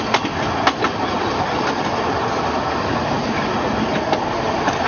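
Saxon I K narrow-gauge steam locomotive No. 54 under way, heard from its cab: a steady rush of running noise with the clickety-clack of wheels on the rails and a few sharp knocks in the first second.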